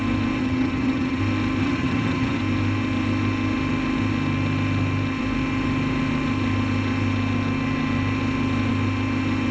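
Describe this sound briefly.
Radio-controlled copter's motors and rotors, heard from its onboard camera.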